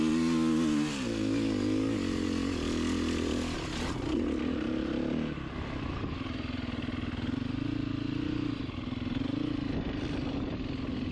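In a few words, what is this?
motorcycle engine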